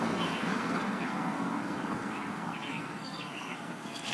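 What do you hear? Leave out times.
Small birds chirping repeatedly over the noise of a passing vehicle that fades steadily away.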